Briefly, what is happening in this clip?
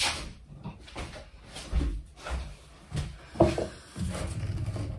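A kitchen cupboard door opened and shut and a cup taken out: a scatter of light knocks and clicks.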